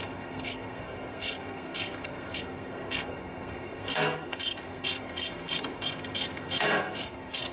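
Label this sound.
ratchet wrench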